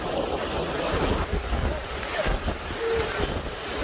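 Hurricane-force wind and heavy rain in a continuous rush of noise, with gusts buffeting the microphone.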